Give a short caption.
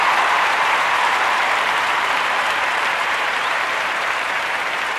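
Crowd applauding, a dense steady clapping that slowly fades away.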